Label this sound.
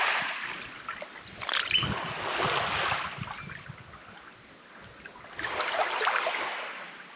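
waves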